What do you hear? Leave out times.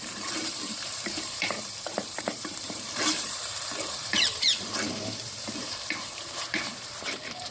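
Crushed tomato and onions sizzling in hot oil in a clay pot, stirred with a wooden spatula that scrapes and knocks against the pot.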